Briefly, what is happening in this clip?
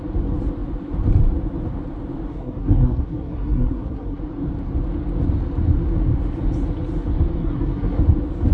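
Steady low rumble of a car being driven: road and engine noise with uneven low surges.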